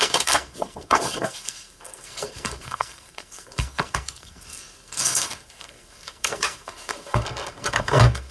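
Paper rustling and crinkling as sheets and a paper pad are handled on a wooden table, with scattered light knocks. A heavier thump near the end as a paper trimmer is set down on the table.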